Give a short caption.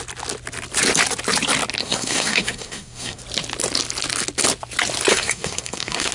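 Hands squeezing and working slime close to the microphone, making irregular sticky squishes and small pops in uneven clusters.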